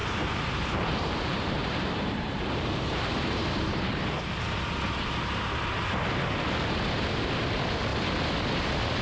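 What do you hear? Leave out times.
Sodi RT8 rental kart's engine running flat out through a lap, its note rising and falling with the throttle through the bends, under heavy wind buffeting on the onboard camera.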